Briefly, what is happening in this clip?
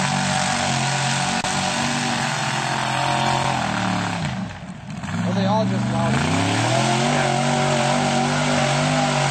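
Lifted mud-bog truck's engine running hard at high revs as it churns through a mud pit.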